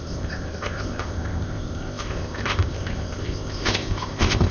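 A few sharp knocks near the end, the last of them heavier thumps, over a steady low hum.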